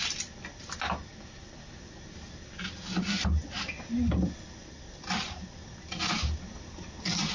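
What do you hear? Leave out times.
Kitchen knife peeling and cutting a brown onion on a wooden chopping board: irregular clicks and knocks of the blade against the board and onion, a few of them sharper and louder than the rest.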